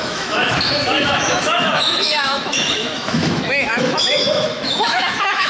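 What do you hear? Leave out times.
Basketball game sounds in a gym: a ball being dribbled on the court floor and players' sneakers squeaking in short, sharp chirps, with voices echoing around the hall.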